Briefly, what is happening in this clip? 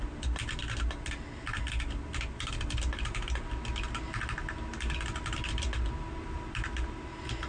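Typing on a BM43 40% mechanical keyboard fitted with Ms Piggy switches: quick, continuous key clacking in runs, with brief pauses between bursts.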